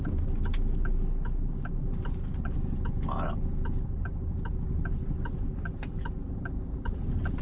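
Car turn-signal indicator ticking steadily, about three ticks a second, over the low hum of the Peugeot's engine running at low speed.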